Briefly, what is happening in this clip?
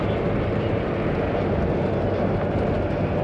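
Engine and road noise of a moving vehicle heard from inside it.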